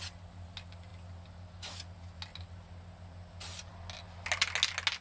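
Three short hisses of an aerosol spray-paint can, about two seconds apart, spraying paint through a bundle of grass laid over the rifle as a stencil. Near the end, a quick burst of rapid rustling clicks.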